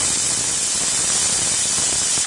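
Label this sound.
pressure cooker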